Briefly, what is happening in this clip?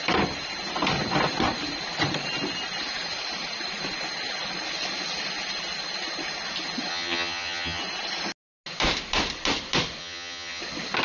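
Irregular sharp knocks on bamboo as slats are tapped and fitted into a bamboo floor, coming as single taps and short clusters.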